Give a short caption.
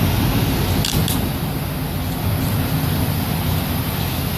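Steady low rumbling background noise.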